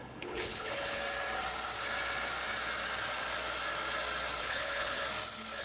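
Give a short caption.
A few light clicks.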